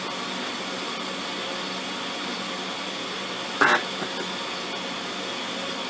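A single short, sharp snap about three and a half seconds in from a Sunkko 709AD spot welder firing its pen electrodes through 0.1 mm nickel-plated steel strip laid over 0.1 mm copper sheet onto an 18650 lithium cell, the welder turned up to its maximum setting. A steady low hum runs underneath.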